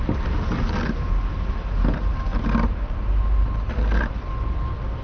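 Metal swing creaking, about five irregular creaks a second or so apart, over a steady low rumble.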